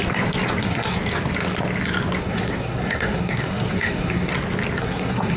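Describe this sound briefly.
A cat chewing raw chicken leg and thigh pieces with the bone and skin on: an irregular run of crunches and clicks as its teeth work through meat and bone.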